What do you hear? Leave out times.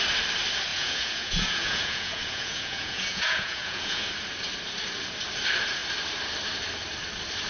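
Mine-train roller coaster cars of Big Thunder Mountain rattling and clattering along the track in a mechanical, ratchet-like din.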